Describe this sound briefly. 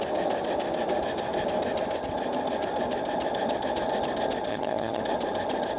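Single-cylinder live-steam model traction engine (Maxitrak 1-inch scale Case 80 hp) running fast, a quick, even rapid beat.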